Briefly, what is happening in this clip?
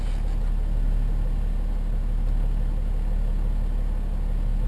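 Diesel engine of a BMW X5 35d idling, a steady low hum heard from inside the cabin.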